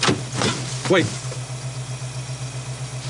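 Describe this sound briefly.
Car engine idling: a low, steady hum with an even pulse.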